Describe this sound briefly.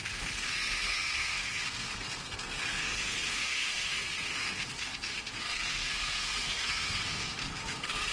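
Skis sliding and carving on packed snow during a downhill run.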